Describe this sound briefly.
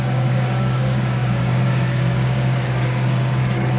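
New Holland T6 165 tractor engine running at a steady speed, heard from inside the cab as an even, deep drone.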